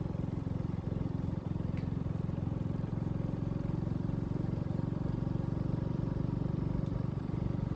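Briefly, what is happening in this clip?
A motor vehicle's engine running steadily while travelling.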